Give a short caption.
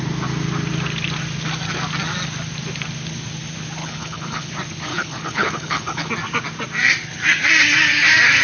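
A flock of Indian Runner ducks quacking while they feed, with rapid clicking and dabbling of bills in a feed pan.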